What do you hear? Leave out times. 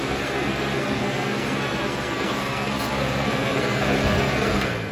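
Lasko Power Plus B20540 box fan running steadily: an even rush of air over a low motor hum.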